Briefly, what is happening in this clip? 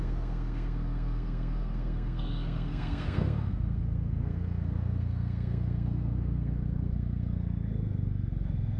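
City street traffic: car and van engines running and passing close by with a steady low rumble.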